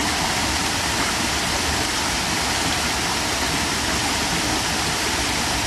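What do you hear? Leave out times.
Small waterfall tumbling over a rock ledge into a shallow pool: a steady, unbroken rush of falling and splashing water.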